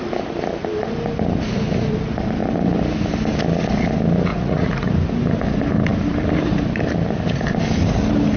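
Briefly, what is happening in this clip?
A calico cat purring steadily and softly.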